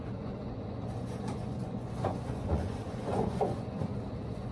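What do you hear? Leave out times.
Groceries being loaded into a refrigerator: scattered knocks and clunks of items set onto shelves and the fridge door being handled, over a steady hum.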